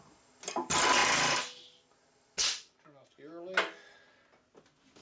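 A milling machine's power drawbar rattles for under a second, about a second in, drawing a boring head up into the spindle. A sharp metallic click follows, and another about a second later.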